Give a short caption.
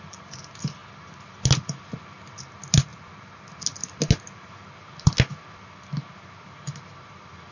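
Small plastic building bricks being snapped together and handled by hand.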